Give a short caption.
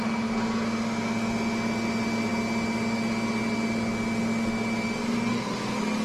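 Vacuum cleaner running steadily: a motor hum over a rush of air, its pitch shifting slightly now and then.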